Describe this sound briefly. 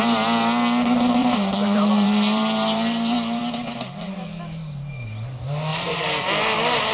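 Rally cars' engines revving hard, one car after another, with the pitch climbing and dropping at each gear change as they accelerate out of a bend.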